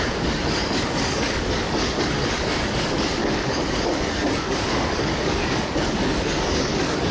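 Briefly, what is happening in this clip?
Passenger train running on the rails beside the platform: a steady loud rumble of wheels on track.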